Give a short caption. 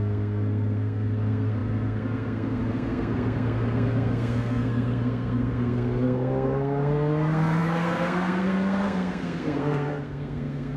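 2000 Mazda Miata's 1.8-litre four-cylinder exhaust, through an Enthuza XR axle-back with a Magnaflow straight-through muffler and a straight pipe in place of the resonator, heard from the open cockpit while driving.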